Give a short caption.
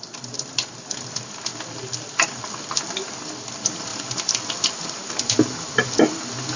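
Diced food frying in hot sunflower oil in a wok.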